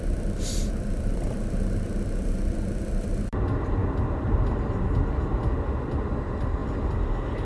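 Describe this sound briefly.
Steady low rumble of car engine and road noise inside a car's cabin, as picked up by a dashboard camera.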